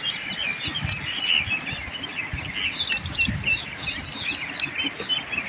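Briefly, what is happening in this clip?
Many small birds chirping, a dense chorus of short, high chirps that goes on without a break.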